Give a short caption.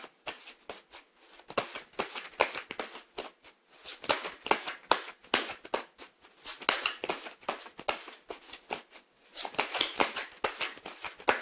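A deck of tarot cards being shuffled by hand.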